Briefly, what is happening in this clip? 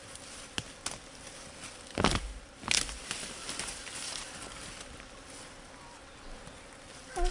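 A flying insect buzzing faintly and steadily.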